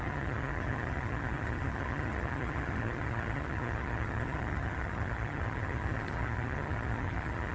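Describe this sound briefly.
Steady wind noise on an exposed microphone, with a gusty low rumble and a faint steady hum underneath.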